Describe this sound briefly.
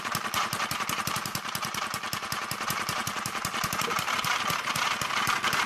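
Kerzel hit-and-miss model engine, a small spark-ignition single-cylinder engine on petrol, running fast with steady rapid firing and no missed beats, its stiff governor not yet working. Its new, tight gears are noisy, giving a steady clatter.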